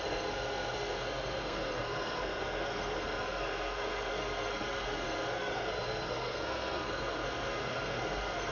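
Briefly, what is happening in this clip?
Craft embossing heat tool blowing steadily, a constant rushing noise with a faint steady whine from its fan, as it dries freshly sprayed ink on a CD.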